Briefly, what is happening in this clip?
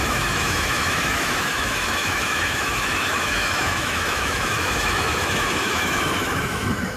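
A freight train of tank wagons hauled by a DB class 185 electric locomotive rolls past close by. The wheels on the rails make a steady rumble and clatter.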